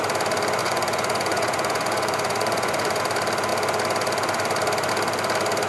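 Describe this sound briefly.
Super 8 film projector running: a steady mechanical whirr with a fast, even rattle that never changes.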